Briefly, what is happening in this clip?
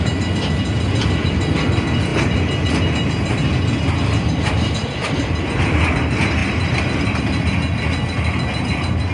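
A freight train of empty bulkhead and centerbeam flatcars rolling past at close range. The wheels rumble steadily on the rails, with scattered clanks and rattles and a thin, steady high whine over the top.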